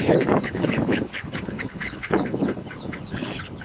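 Mallards quacking in short, rough calls, loudest at the start and again about two seconds in, with many tiny high, falling peeps from mallard ducklings in between.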